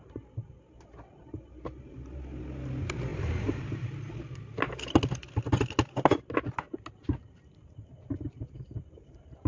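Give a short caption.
Sharp, irregular metal clicks and taps as the screws of a small power transformer's steel core frame are fitted and turned with a screwdriver.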